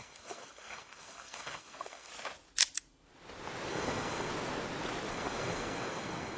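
Mechanical clicks of a Yashica-D twin-lens reflex film camera: two sharp clicks about two and a half seconds in and a few more near the end. Between them an ocean wave washes in, swelling and fading over about three seconds.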